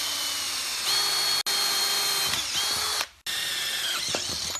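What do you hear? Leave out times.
Electric hand drill boring a hole through a piece of iron held in a bench vise.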